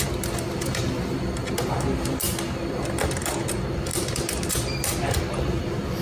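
Irregular small clicks and taps of hands fastening a crimped ground wire and its nut onto the metal chassis of an oxygen concentrator, with the loose wires knocking against the frame; the sharpest click comes about two and a half seconds in.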